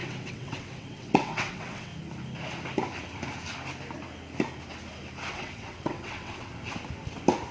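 Tennis rally: sharp pops of a tennis ball struck by racket strings, one about every second and a half, the loudest about one and a half seconds in.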